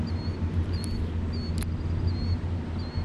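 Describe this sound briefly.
Caterpillar 740 articulated dump truck's diesel engine running with a steady low hum as the loaded truck pulls away.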